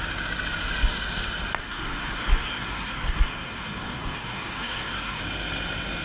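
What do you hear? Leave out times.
Steady whine and hiss of helicopters running on the ice.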